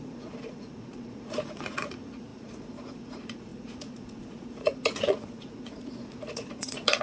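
Small plastic toy parts clicking and rustling in the hands as they are pressed together: a few faint, scattered clicks over a low steady hum.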